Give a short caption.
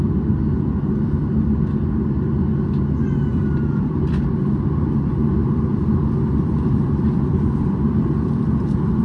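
Boeing 737-800 cabin noise while taxiing: the CFM56 engines give a steady low drone.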